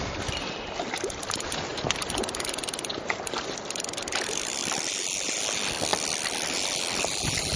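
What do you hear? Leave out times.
Steady rush of river current, with scattered small clicks and handling noise close to the microphone.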